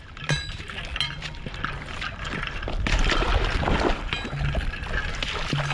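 A hooked bass splashing and thrashing at the water's surface while it is fought in close to the bank, the splashing growing louder about three seconds in.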